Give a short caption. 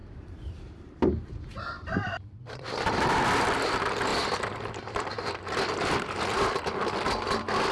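Sea snail shells poured out of a metal bowl onto a wooden tray.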